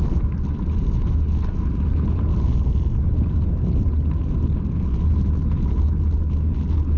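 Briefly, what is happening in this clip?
Wind buffeting the microphone of a camera mounted on a moving mountain bike, a steady heavy rumble, mixed with the tyres crunching over a gravel path and small rattles from the bike.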